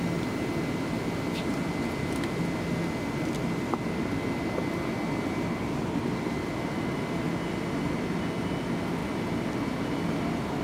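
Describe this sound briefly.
A Bombardier M7 electric multiple unit stands at the platform with a steady hum and a faint high whine from its on-board equipment.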